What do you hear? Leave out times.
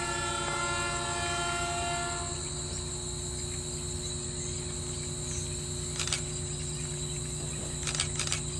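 A diesel switcher locomotive, approaching with its engine running, sounds its multi-note horn in the grade-crossing pattern: long, long, short, long. That is the signal for a crossing ahead.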